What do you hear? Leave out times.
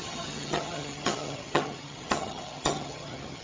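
Meat cleaver chopping chickens into pieces on a chopping block.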